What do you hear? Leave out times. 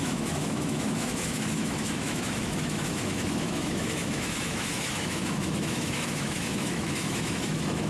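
Bano Premac 22-70 Hydro hydraulic single-shaft shredder running as it shreds copper transformer coils: a steady, loud machine drone with dense, continuous clatter.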